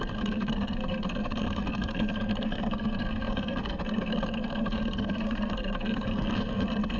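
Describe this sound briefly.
A 7¼ inch gauge miniature steam locomotive running steadily along the track, heard from on board: an unbroken running noise with a strong low hum.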